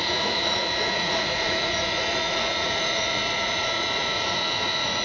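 A machine running steadily: a high, many-toned whine over a hiss, with no change in speed.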